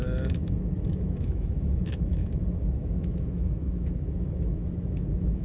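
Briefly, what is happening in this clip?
Steady low engine and road rumble of a moving vehicle, heard from on board.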